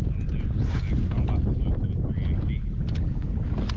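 Wind buffeting the microphone on open water, a steady low rumble, with a few faint clicks near the end.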